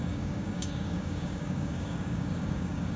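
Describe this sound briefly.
A steady, low mechanical drone of an unseen running machine, with three sharp metallic clinks of tools and parts on a planter row unit being taken apart.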